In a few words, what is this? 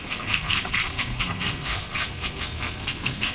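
flamingo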